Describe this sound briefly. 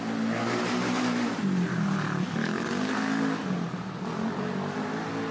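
An engine running steadily.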